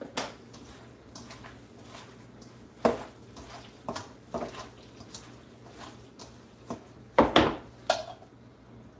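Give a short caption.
Stainless steel mixing bowl clattering and knocking as sliced pork is mixed by hand in its marinade: scattered sharp knocks.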